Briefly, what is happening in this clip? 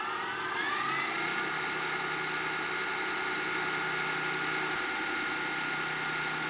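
A few mechanical clicks.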